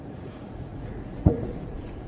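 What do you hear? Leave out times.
Three sharp clicks of snooker balls over the low hush of a quiet arena.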